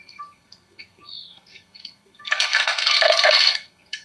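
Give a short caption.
Light clicks of metal parts being handled.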